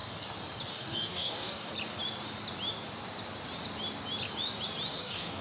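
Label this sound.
bird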